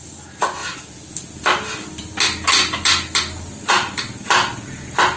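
Kitchen knife chopping tomato and onion on a wooden cutting board: about ten knocks at an uneven pace, a few in quick succession around the middle.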